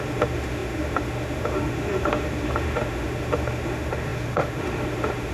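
Screwdriver working on the back of a brass lock cylinder: scattered small metallic clicks and scrapes, with one sharp click about four and a half seconds in.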